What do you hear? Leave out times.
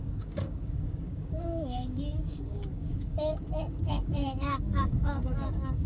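Steady low rumble of a car in motion, heard from inside the cabin.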